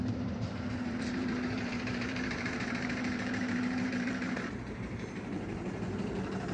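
YuMZ-T2 trolleybus standing at a stop with a steady electrical hum and a hiss, which both cut off about four and a half seconds in. It then pulls away with a rising traction-motor whine.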